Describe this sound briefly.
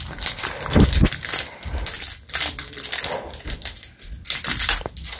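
Foil wrapper of a Pokémon Sword and Shield booster pack crinkling as it is handled and opened by hand, in irregular crackles.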